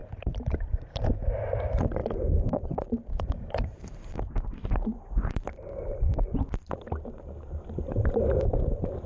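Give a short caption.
Muffled underwater sound from a camera in its waterproof housing: a low rumbling wash of moving water with frequent sharp clicks and knocks.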